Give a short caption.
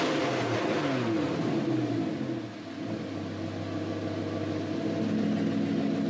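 Lamborghini Huracán LP610-4's V10 running through a catless Fi Exhaust valvetronic system with quad tips. It idles steadily with the exhaust valves closed.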